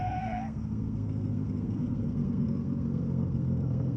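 Motorcycle engine held at high revs for under a second, then dropping back to a steady idle.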